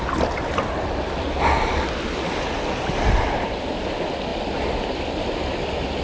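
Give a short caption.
Creek water running steadily over rocks in a shallow riffle.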